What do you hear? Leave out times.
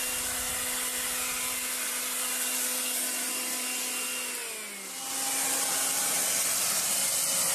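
Bosch UniversalGardenTidy 3000 electric garden blower-vacuum running: a steady high motor whine over the hiss of the airflow.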